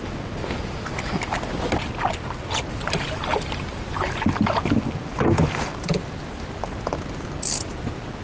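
Scattered clicks and knocks of gear being handled in a small fishing boat, with one loud thump on the boat about halfway through. Two short hiss-like bursts come near the end.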